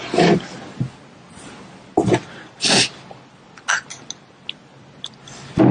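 Eating from a ceramic bowl with a metal spoon: a few separate short sounds of the spoon clinking and scraping in the bowl, mixed with mouth sounds of eating. A soft knock comes at the very start as the bowl is set down.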